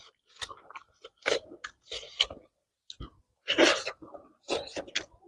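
Close-miked mouth sounds of people biting and chewing pork pieces, coming in irregular bursts with short gaps, with some crunches among them.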